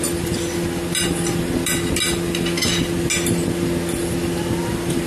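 Metal forks clinking against ceramic dinner plates: about five sharp clinks in a couple of seconds, over a steady low hum.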